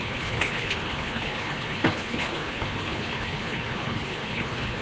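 Marinated pork belly sizzling on a flat griddle pan over a gas burner: a steady hiss with a few sharp pops in the first two seconds.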